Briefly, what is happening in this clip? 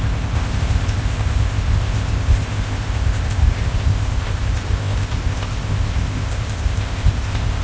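Steady heavy rain with a deep, continuous low rumble underneath.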